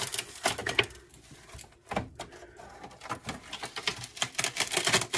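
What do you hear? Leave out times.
Brittle, cracked fiberglass and foam insulation being picked and broken away by a gloved hand.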